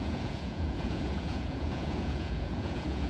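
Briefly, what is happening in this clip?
Freight train of covered hopper wagons and tank wagons rolling past at speed. Its steel wheels make a steady rolling noise on the rails.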